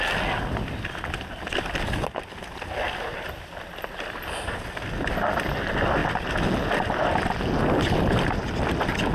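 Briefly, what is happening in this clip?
Mountain bike riding a rough dirt trail: tyres rumbling over dirt, leaves and stones, with knocks and rattles from the bike.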